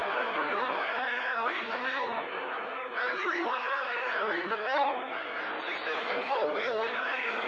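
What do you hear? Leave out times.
CB radio receiver on channel 28 picking up distant skip stations: voices over the speaker, too garbled by the long-distance signal to make out.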